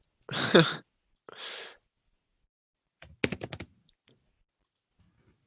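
A person lets out a voiced, sighing breath about half a second in, then a second breath. About three seconds in comes a quick run of computer keyboard clicks.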